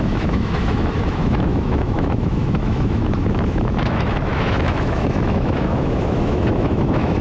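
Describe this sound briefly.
Wind buffeting the microphone over the steady rumble of a moving passenger train.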